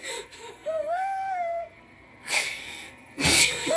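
A woman breaking into laughter after fumbling her words: breathy gasps and two long, high-pitched squealing giggles, one about a second in and one near the end.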